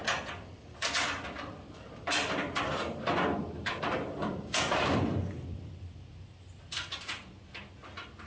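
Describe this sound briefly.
A sheet-metal inner wheel tub being worked into a Ford Bronco's wheel opening: irregular clunks, knocks and scrapes of panel against panel as it is pushed and shifted into place.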